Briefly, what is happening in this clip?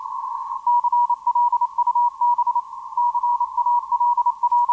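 Morse code (CW) signal on the 10-metre amateur band, received by an RTL-SDR in CW mode. It is a single steady beep keyed on and off in dots and dashes over a narrow band of radio static hiss.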